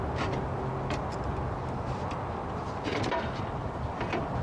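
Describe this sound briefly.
Clay roof tiles knocking, clinking and scraping against each other as they are handled and set in place.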